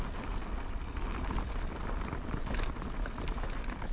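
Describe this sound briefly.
Specialized Kenevo e-mountain bike rolling fast down a dirt forest trail: a steady rush of tyres on dirt and leaves with low wind rumble on the microphone, and a few sharper clacks from the bike rattling over bumps.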